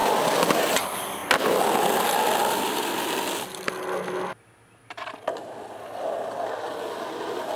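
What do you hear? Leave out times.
Skateboard wheels rolling on asphalt, broken by sharp clacks of the board as tricks are popped and landed. The rolling sound stops and starts abruptly several times as one short clip follows another.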